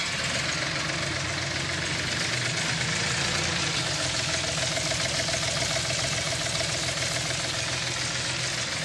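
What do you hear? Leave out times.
Yanmar D36 diesel outboard motor starting.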